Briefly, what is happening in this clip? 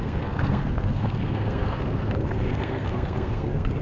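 A motor drones steadily in the background, its hum holding a few steady pitches that shift now and then, with wind noise on the microphone.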